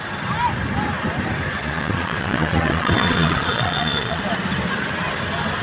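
Street procession din: a mix of crowd voices over a heavy, steady low rumble from the vehicles and sound equipment, with a brief high steady tone about two and a half seconds in.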